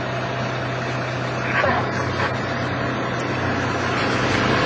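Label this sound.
aircraft engine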